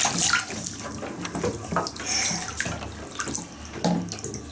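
Water squeezed from a sponge running over a baby's head and splashing into the bathwater, loudest at first, then scattered small splashes and drips in the bath.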